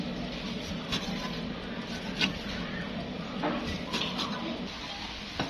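Cleaver slicing raw beef on a wooden chopping board, its blade knocking against the board a few times at irregular intervals over a steady low background hum.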